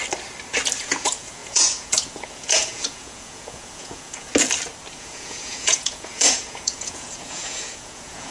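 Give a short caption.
Wet mouth sounds, scattered sparse clicks and lip smacks, from someone licking chocolate off his lips.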